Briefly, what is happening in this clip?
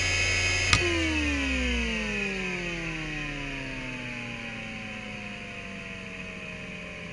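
Fujitsu M2903SGM 5400 rpm SCSI hard drive with seven platters idling with a steady whine.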